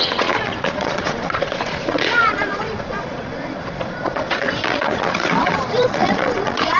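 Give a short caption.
Skateboard wheels rolling on a concrete ramp, with repeated sharp clacks and knocks of boards on the concrete, over children's voices chattering and calling out.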